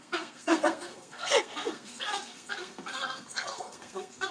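Small dog yipping and barking excitedly in a rapid string of short, high calls.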